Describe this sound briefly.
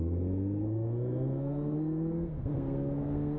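Suzuki Hayabusa Gen-2's inline-four engine with a slip-on exhaust accelerating hard under throttle.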